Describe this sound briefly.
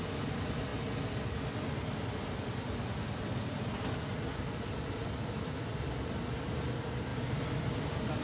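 Steady engine and road noise heard from inside a lorry cab while driving along a highway.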